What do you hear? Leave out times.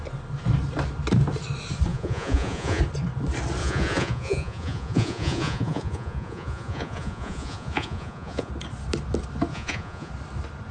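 Handling noise from a phone being picked up and moved about: rubbing against the microphone with scattered clicks and knocks.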